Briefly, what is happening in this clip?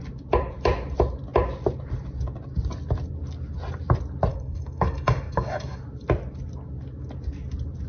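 Wooden spoon knocking against the bottom of a stainless steel pot while chunks of canned tuna are chopped apart and stirred into a thick cream sauce.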